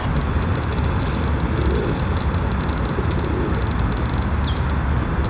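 Small songbird singing a run of quick, high, sweeping chirps, starting about four and a half seconds in, over a steady low background rumble.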